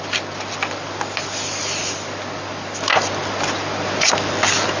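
Thin plastic non-glare screen protector film being flexed and picked at between the fingers to separate its backing sheet, giving soft rustles and clicks with sharp plastic crackles about three seconds in and again around four and five seconds in.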